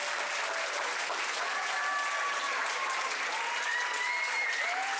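Audience clapping steadily for a dance performance, with a few voices calling out over the applause.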